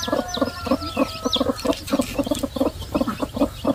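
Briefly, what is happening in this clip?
Chickens clucking from woven bamboo coop baskets.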